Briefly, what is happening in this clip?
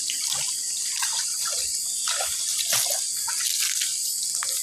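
Irregular splashing and sloshing of shallow muddy water as a person wades through it.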